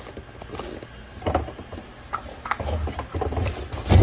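Small plastic clicks and rattles of a Lego Technic model being handled and turned around on a table, with a short, louder burst near the end.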